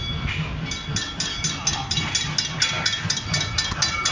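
Railroad crossing bell ringing in quick, even strikes, about four a second, starting about a second in, over a low rumble.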